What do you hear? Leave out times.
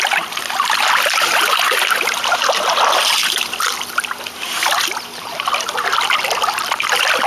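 Pool water splashing and sloshing in irregular surges as a person moves about in a backyard above-ground swimming pool.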